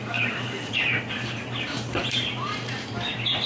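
A knife slicing slowly through a large, firm Agaricus bitorquis mushroom on a bamboo cutting board: faint soft scrapes, with a small click about two seconds in, over a steady low hum.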